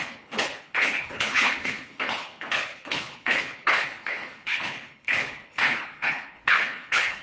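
A child's high-heeled shoes clacking on a hard floor in a steady, even rhythm of about two and a half steps a second.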